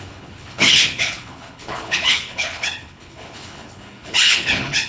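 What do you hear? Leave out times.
Green parrot giving a series of short, harsh squawking calls.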